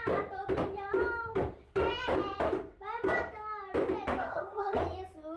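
Boys' voices singing a parody in Portuguese over a steady beat of hands slapping a plastic bucket used as a drum, about two strokes a second.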